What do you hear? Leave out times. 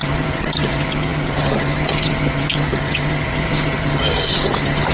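Close-miked chewing of a mouthful of chow mein noodles, with sharp wet mouth clicks scattered irregularly throughout, over a faint steady hum.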